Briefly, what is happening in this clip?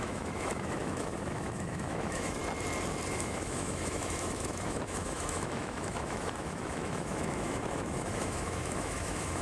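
Small motorcycle running at a steady cruise, engine hum mixed with wind rushing over the microphone.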